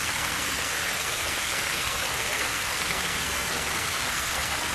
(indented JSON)
{
  "title": "Vokiečių g., Vilnius, Lithuania - A Fountain",
  "date": "2021-05-09 21:26:00",
  "description": "A fountain in the middle of Vokiečių street, Vilnius. Through the constant noise of the fountain, chatter of a group of people and other noises can be heard nearby. Recorded with ZOOM H5.",
  "latitude": "54.68",
  "longitude": "25.28",
  "altitude": "114",
  "timezone": "Europe/Vilnius"
}